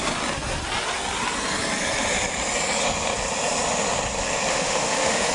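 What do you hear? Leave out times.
Handheld gas blowtorch running with a loud, steady hiss, its flame held to the waste-oil burner's tray to light the oil.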